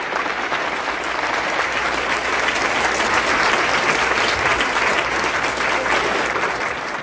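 Audience applauding, building up through the middle and tailing off near the end.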